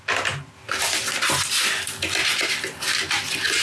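Clear plastic packaging insert being lifted out of a cardboard box and handled: irregular rustling with many small clicks and knocks, starting a moment in.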